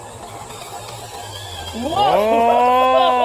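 A man's drawn-out exclamation of "ooh", starting about one and a half seconds in: it glides up, holds for about a second and a half, and breaks off, over a faint steady background.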